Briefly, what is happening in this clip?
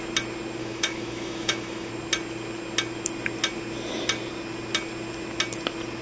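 Simplex 4903-9219 strobe flashing on 24 V DC with its horn off.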